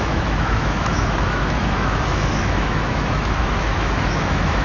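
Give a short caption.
Outdoor traffic hum.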